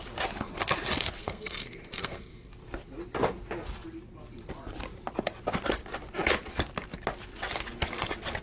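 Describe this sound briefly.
Trading cards and foil pack wrappers being handled: cards shuffled and flicked, wrappers crinkled and torn, and the cardboard box handled. It makes an uneven run of rustles, rips and light clicks.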